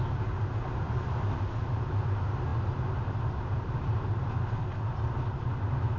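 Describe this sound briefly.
Steady wind noise on the microphone and road noise while cycling along a street with traffic.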